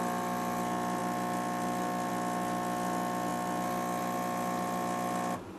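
Gaggia Brera super-automatic espresso machine's pump buzzing steadily as it forces hot water through the tamped coffee grounds to brew a shot, then cutting off suddenly about five and a half seconds in as the shot finishes.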